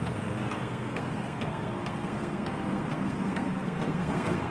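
Steady city street traffic: engines and tyres running without a break, with a faint regular ticking about twice a second.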